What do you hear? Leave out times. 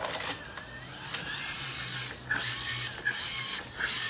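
Axial SCX24 micro crawler's small brushed electric motor and geared drivetrain whining in short bursts, the pitch rising and falling as it crawls over foam. Scattered clicks and knocks come through.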